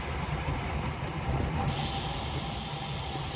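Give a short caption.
Steady wind rush buffeting the microphone of a bicycle-mounted camera riding at about 25 mph, heavy and low.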